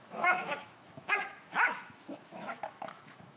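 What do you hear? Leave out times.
Blue heeler (Australian cattle dog) barking while herding a ball.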